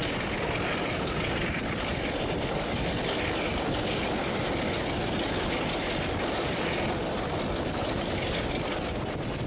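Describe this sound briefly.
Diesel-hauled train running on the line: a loud, steady mix of locomotive engine and wheels on the rails.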